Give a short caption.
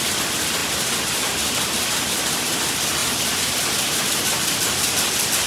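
Several rapier looms with jacquard heads running together at high speed: a loud, steady mechanical clatter of very rapid beats, too fast to count.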